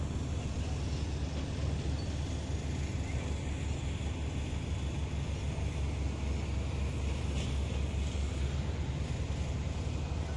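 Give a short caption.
Komatsu crawler bulldozer's diesel engine running steadily under load as it tows a stuck truck free, a constant low drone.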